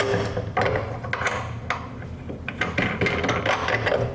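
Electric meat slicer's food carriage being fitted back onto the slicer by hand: irregular clicks, clanks and scraping of metal parts sliding and seating against each other.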